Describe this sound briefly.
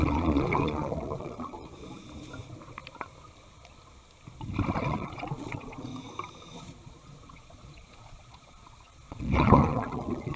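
Scuba diver breathing underwater through a regulator.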